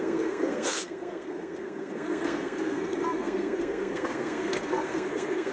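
Steady rumble of a vehicle in motion, heard from inside the cabin, with a single sharp click about half a second in.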